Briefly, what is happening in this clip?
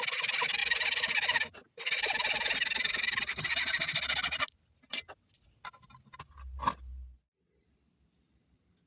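A hacksaw cutting a thin workpiece clamped in a bench vise, in steady back-and-forth strokes.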